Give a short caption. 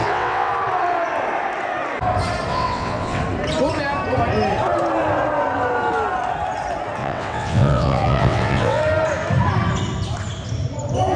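Game sound from indoor basketball: a ball dribbling and bouncing on a hardwood court amid the shouts and chatter of players and spectators, changing abruptly at the edits between clips.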